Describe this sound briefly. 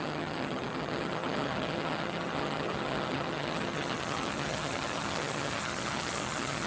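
Heavy tropical rain pouring steadily on foliage, roofs and a road: a dense, even hiss.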